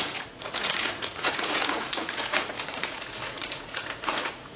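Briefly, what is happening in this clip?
Plastic poly mailer bag crinkling and rustling as it is handled and cut open with scissors, with scattered sharp snips and clicks.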